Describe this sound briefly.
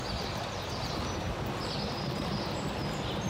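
Outdoor ambience with birds chirping now and then over faint, muffled hoofbeats of a horse cantering on arena sand.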